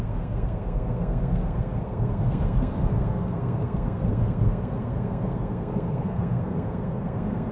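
Steady low road and tyre rumble heard inside the cabin of a Tesla Model 3, an electric car with no engine sound, moving at about 30 mph.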